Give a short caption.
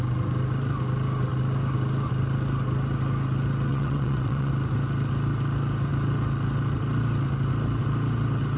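Motorcycle engine running steadily while riding.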